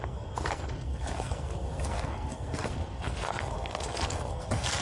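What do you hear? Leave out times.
Footsteps on dry leaf litter and twigs along a forest trail.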